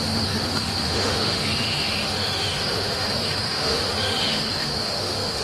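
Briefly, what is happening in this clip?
Insect chorus.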